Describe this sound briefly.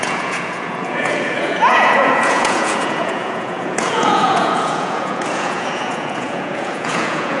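Badminton racket strings striking a shuttlecock.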